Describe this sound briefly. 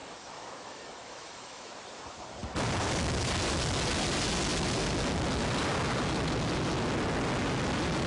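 Space Shuttle launch close to the pad: the main engines' start gives a steady rushing noise.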